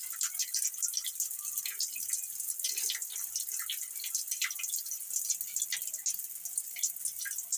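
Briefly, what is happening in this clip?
Water dripping in irregular small ticks, with a few soft low thumps now and then.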